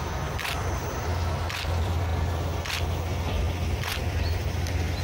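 Four camera shutter clicks about a second apart, over a steady low rumble.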